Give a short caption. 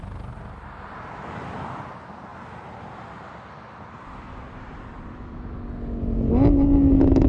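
Sports car engine, an Audi R8's V10, accelerating hard through the gears: the pitch climbs and falls back at each gear change.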